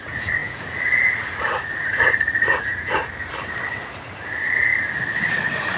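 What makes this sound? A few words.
noodle slurping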